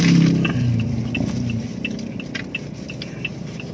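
A series of short high chirps repeating about three times a second, with a low hummed voice in the first second and a sharp click near the start.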